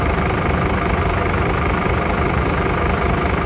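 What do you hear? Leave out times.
Scania P-series truck's diesel engine idling steadily while its truck-mounted loader crane unfolds on the engine-driven hydraulics.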